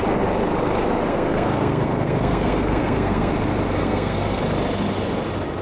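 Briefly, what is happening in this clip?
Rescue helicopter running close by, a steady rotor beat under a thin high whine.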